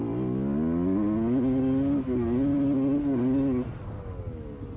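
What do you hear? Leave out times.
1990 Suzuki RM125's single-cylinder two-stroke engine under throttle while being ridden.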